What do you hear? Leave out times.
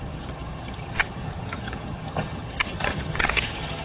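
A knife whittling a wooden stick: a handful of short, sharp scrapes.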